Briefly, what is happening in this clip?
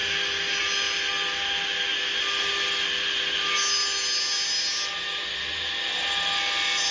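Water-cooled brushless CNC router spindle running with a steady whine as its cutter carves into a slice of log, wood chips hissing into the spindle-driven passive dust shoe. Short higher-pitched whirs come and go a few times.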